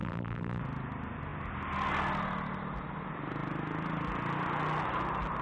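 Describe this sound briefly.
Road traffic passing close by.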